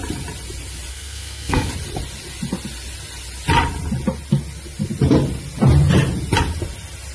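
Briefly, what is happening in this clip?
Potatoes being put into a metal cooking pot.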